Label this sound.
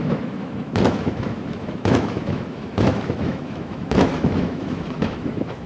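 fireworks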